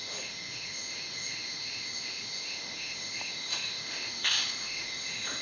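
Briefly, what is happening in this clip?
Night insect chorus: several steady high trills.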